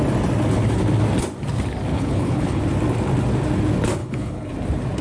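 Electric dough-rolling machine running steadily as bread dough is worked through its roller, with two sharp knocks, about one and a half seconds in and again about four seconds in.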